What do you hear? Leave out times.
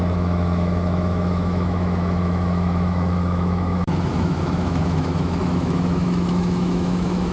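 Kubota DC-93 combine harvester's diesel engine running at a steady speed, a deep, even drone throughout.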